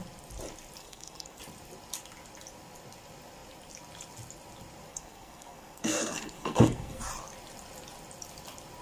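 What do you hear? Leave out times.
A spoon serving stewed cabbage onto a plate.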